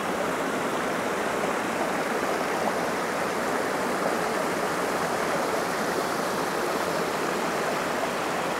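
A fast mountain stream rushing steadily over rocks in a small cascade.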